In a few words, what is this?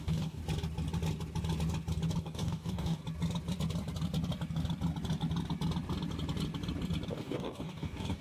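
car engine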